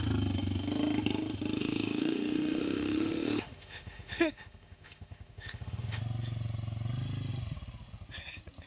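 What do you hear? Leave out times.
Small motorcycle engine running hard as the bike labours through deep mud, its pitch wavering a little.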